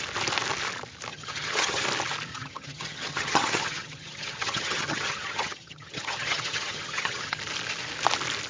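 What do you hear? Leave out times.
A dried, grainy red-dirt block crumbled by hand into a basin of water. Gritty crumbs pour and patter into the water in repeated surges, and hands swish through the muddy water.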